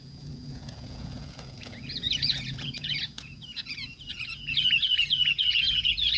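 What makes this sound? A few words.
bulbul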